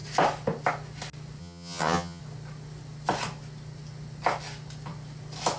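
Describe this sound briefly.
Chef's knife cutting through bell pepper and knocking on a wooden cutting board.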